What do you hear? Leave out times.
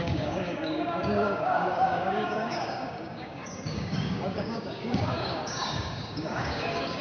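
Basketball game in a large sports hall: a basketball bouncing on the hardwood court, a few brief high sneaker squeaks, and players and spectators calling out.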